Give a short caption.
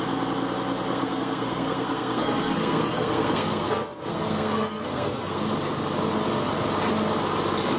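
Roll-off truck's diesel engine running to drive its hydraulic hoist while a steel dumpster is lowered off the tilted bed onto the road, the engine's pitch shifting several times.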